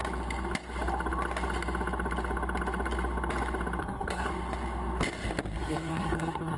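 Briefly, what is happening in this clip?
Battle tank engine running with a rapid, steady clatter, heard up close from the tank's own hull.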